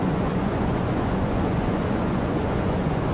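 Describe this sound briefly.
Heavy rain falling in a steady, unbroken downpour: a dense, even rush with most of its weight in the low and middle range and no separate drops standing out.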